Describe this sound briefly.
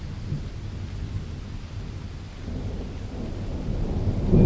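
Thunder rumbling in long low rolls.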